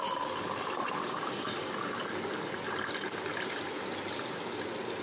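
Nannari sarbath poured in a steady stream into a drinking glass, the glass filling up.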